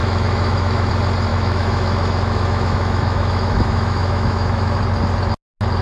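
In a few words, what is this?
hum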